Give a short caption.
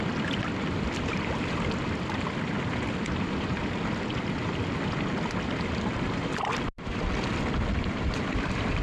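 Steady rush of water from a pipe pouring into a pond.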